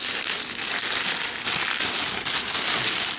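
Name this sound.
plastic bag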